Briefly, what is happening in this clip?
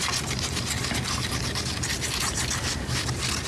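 Liquid glue bottle's spreader tip rubbed quickly back and forth over a paper strip, spreading glue: a faint, continuous scratchy scrubbing.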